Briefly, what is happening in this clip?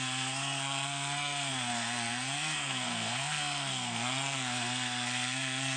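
Chainsaw cutting through a log, its engine pitch sagging and recovering again and again as the chain bites into the wood.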